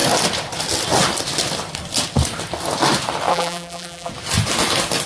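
Crinkling and rustling of a rolled diamond painting canvas and its thin plastic protective film as it is handled and unrolled, an uneven run of crackles and soft handling noises.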